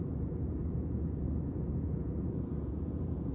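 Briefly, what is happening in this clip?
Steady cabin noise of an Airbus A319 in flight, heard from a window seat: the jet engines and the air rushing past the fuselage make a dense, even low rumble.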